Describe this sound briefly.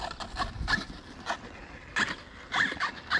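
Electric RC car driving in short bursts of throttle, its motor whine rising and falling again and again, with frequent sharp knocks and clicks.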